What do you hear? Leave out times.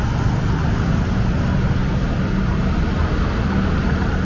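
Steady city road traffic.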